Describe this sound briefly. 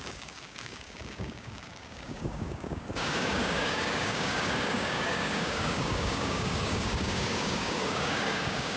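Storm surf on a pebble beach: wind gusting on the microphone over the rumble of breaking waves.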